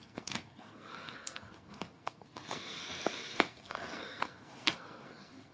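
Small cardboard mailing box handled and turned over by hand: rustling scrapes of cardboard against fabric and fingers, with several sharp taps and clicks.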